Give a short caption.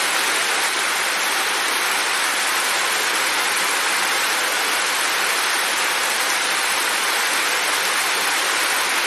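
Steady rain: an even hiss without pauses or separate drops standing out.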